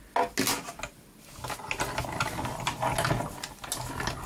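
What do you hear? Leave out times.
Stampin' Up! hand-cranked cut-and-emboss machine: a few sharp plastic clacks as the plate sandwich is set on the platform.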